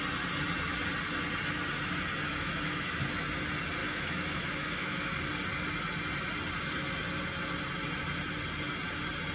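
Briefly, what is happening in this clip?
Four-head 1325 CNC wood router running under test: a steady, unbroken machine noise with a faint constant hum.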